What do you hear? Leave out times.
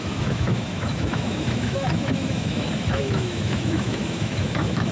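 Miniature steam train running on the line: a steady low rumble with scattered clicks and knocks.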